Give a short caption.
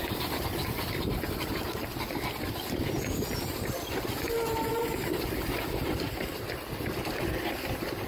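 Garbage truck's diesel engine running.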